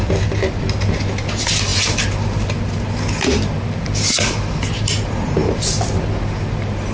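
Magic: The Gathering trading cards being slid one at a time off the top of a handheld stack: a handful of faint, brief swishes of card rubbing on card, the loudest about four seconds in.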